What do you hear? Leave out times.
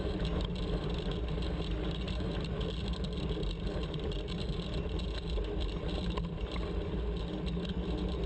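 Steady wind rumble and tyre noise on a camera mounted to a tandem mountain bike riding a dirt trail at race pace.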